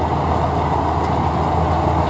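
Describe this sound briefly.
Farm machinery running steadily during a wheat harvest: an Eicher 485 tractor's diesel engine and a combine harvester at work, including its grain unloading auger and cutting header. The sound changes abruptly several times.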